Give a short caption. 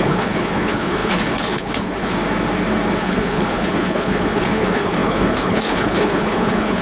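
Laser welding machine humming steadily from its fan.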